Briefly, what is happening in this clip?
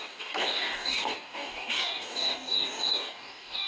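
Small birds singing, runs of short, quick, high chirping notes repeated over and over, with a few sharp knocks here and there.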